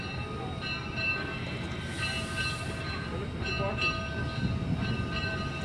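Steam-hauled passenger train pulling out, with the low rumble of the coaches rolling and a bell ringing over and over, about twice a second. A short hiss, likely steam, cuts in about two seconds in.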